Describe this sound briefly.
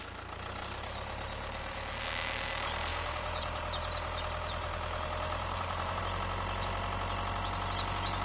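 Tractor engine sound running steadily and growing louder.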